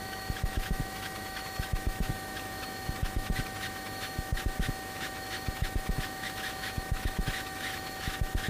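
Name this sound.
electrical interference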